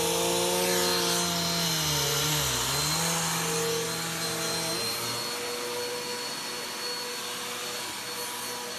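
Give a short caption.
Vacuum cleaner running over carpet.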